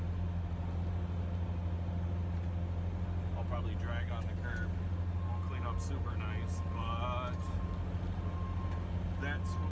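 Snowplow truck's engine running with a steady low drone, heard from inside the cab while the truck pushes snow with its front plow.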